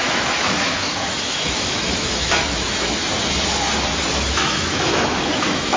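Factory production-line machinery running with a steady hiss and low rumble, with a few sharp knocks spread through.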